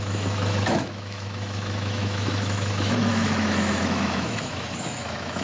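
Ambulance van's engine running steadily, with a loud slam, a door shutting, about a second in.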